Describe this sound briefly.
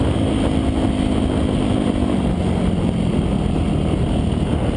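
Dirt bike engine running hard under the rider. Its pitch climbs under acceleration and drops back sharply several times.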